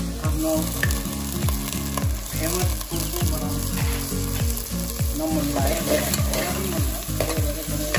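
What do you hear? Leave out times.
Chopped onion and chicken pieces sizzling as they fry in oil in a metal pot while being stirred, with repeated knocks of the stirring utensil against the pot.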